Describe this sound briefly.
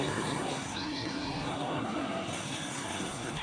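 Electric hair clippers buzzing steadily as they cut hair.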